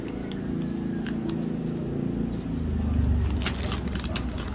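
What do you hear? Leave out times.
Clear plastic packaging bags crinkling and rustling as soft protector pads are handled and slid out of them.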